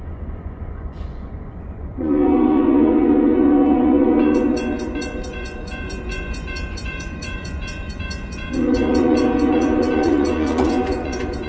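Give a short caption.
Air horn of a GE ES40DC freight locomotive sounding three long blasts for a grade crossing.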